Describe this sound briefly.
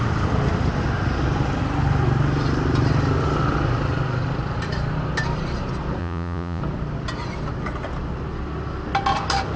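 Roadside street ambience: a steady low rumble of passing traffic.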